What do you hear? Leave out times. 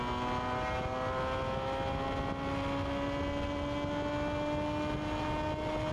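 Motorcycle engine running hard at highway speed.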